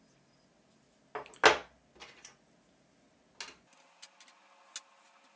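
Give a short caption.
Small metal parts of a wiper motor (washers, screws, a bracket) being picked up and set down on a wooden tabletop: a few scattered clicks and knocks.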